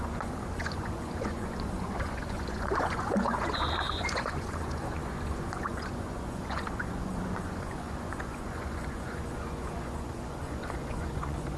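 Small kayak being paddled: paddle splashes and drips, with light knocks and clicks on the hull, busiest about two and a half to four and a half seconds in.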